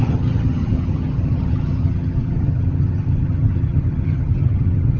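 A car's steady low engine and cabin rumble, heard from inside the car. It cuts off suddenly near the end.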